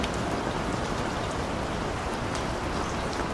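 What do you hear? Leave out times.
Steady rain, an even hiss with scattered sharp drop ticks.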